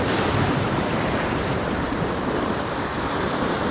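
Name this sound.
ocean waves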